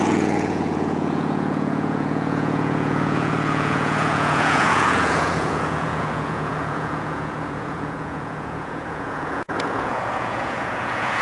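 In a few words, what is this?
bird, vehicle engine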